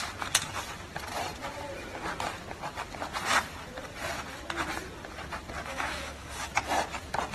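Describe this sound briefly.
Pen scratching faintly on paper while drawing, in short, irregular strokes.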